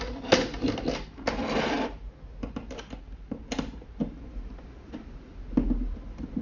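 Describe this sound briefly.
Small screwdriver clicking and scraping as screws are worked out of a ring light's LED board and its plastic housing. Scattered short clicks.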